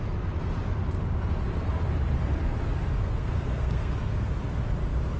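Steady outdoor background rumble of distant road traffic, a low even hum with a faint hiss over it.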